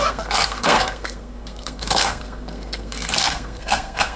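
Chef's knife chopping on a wooden cutting board, through green onion and then green chili peppers. The strokes come unevenly at first, with a short pause, then settle near the end into a quick steady rhythm of about four a second.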